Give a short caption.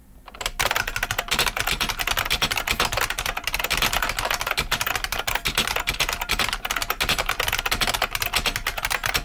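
Fast, continuous typing on an IBM Model M13's buckling spring keys.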